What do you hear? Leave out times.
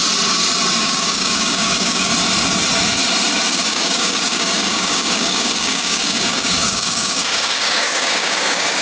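Steam hissing steadily from the BR Standard Class 7 'Britannia' steam locomotive 70013 Oliver Cromwell.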